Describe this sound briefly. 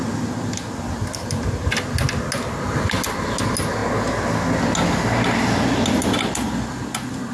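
Scattered small metal clinks and rattles of tools and parts being handled in a car's engine bay, with a few sharper knocks.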